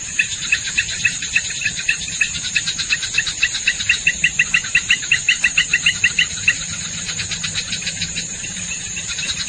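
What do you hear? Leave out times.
Night insect chorus: a steady high-pitched drone.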